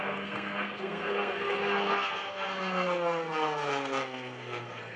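MXS aerobatic plane's piston engine and propeller passing close in a smoke-trailing pass, a steady drone whose pitch slides down from about three seconds in as it goes by.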